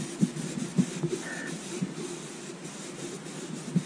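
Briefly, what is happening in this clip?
A cloth rubbing over a steel crankshaft journal, wiping it clean after polishing, with several soft, irregular knocks as hands handle the crank.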